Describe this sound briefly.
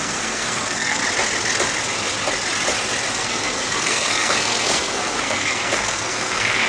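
Loaded coal hopper wagons of a freight train rolling past at close range: a steady rolling noise of steel wheels on rail.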